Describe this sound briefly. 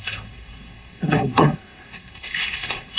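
Light mechanical handling under the hood: a few knocks and clicks of a hand tool and hose fitting against the power steering pump plumbing.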